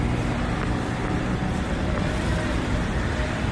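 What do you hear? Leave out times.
Road traffic on the street alongside: a steady low rumble of passing vehicles.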